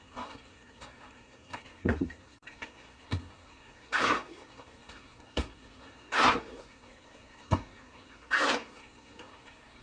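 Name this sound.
trowel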